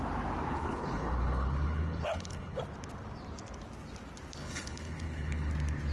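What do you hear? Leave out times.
Stray dogs at scattered food, one giving a few short, sharp barks.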